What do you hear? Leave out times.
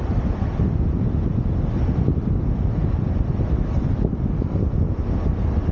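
Wind buffeting the microphone of a helmet-mounted camera on a moving bicycle, a loud steady low rumble.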